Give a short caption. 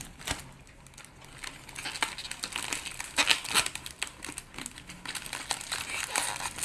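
Clear plastic bubble wrap crinkling and rustling as it is handled and pulled open by hand: an irregular crackle with brief pauses and a few sharper knocks.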